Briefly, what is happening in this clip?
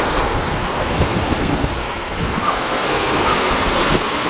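Small Black Sea waves breaking and washing up over the sand in the shallows: a steady rushing surf, with wind on the microphone.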